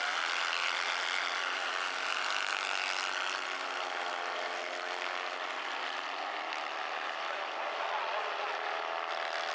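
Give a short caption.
Engines of several small off-road racing buggies revving hard around a dirt track, their pitch rising and falling as they accelerate and shift.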